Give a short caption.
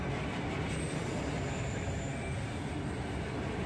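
Freight train of autorack cars rolling past at close range.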